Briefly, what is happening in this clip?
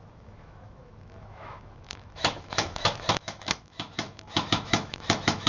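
Airsoft gunfire at close range.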